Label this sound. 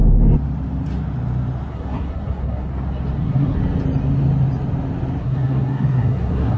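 SUV engine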